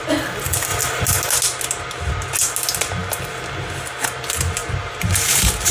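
Irregular light clicks and scrapes from metal tweezers and fingers working through packing material on a tabletop, coming in small clusters.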